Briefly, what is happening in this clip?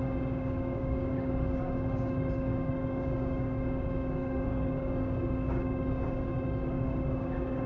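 Passenger ferry's engine and onboard machinery running steadily while moored at the pier: a low rumble under a steady whining hum with several higher overtones.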